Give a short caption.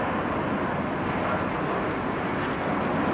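Boeing 787-8 airliner's twin Rolls-Royce Trent 1000 turbofan engines as the plane lands and rolls out along the runway: a steady jet hiss with a faint low hum, growing gradually louder through the pass.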